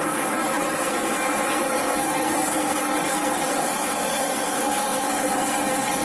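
Steady drone of the sportfishing boat's engines and machinery, an even hum made of several held tones over a hiss, unchanging throughout.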